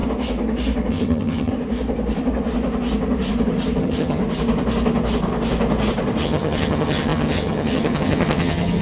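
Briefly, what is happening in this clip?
GWR Castle class four-cylinder 4-6-0 steam locomotive 7029 Clun Castle passing under steam.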